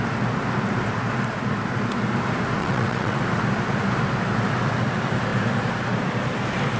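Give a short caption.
HO-scale model trains running on the layout.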